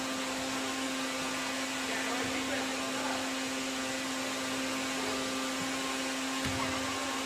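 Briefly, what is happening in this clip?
Steady whirring machine drone with a constant low hum under it, the loudest sound throughout. Faint voices and a few dull low thumps sit beneath it.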